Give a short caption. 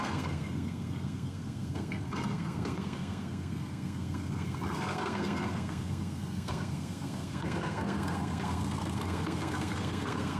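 A tracked hydraulic excavator's diesel engine running steadily while the machine digs and scrapes soil.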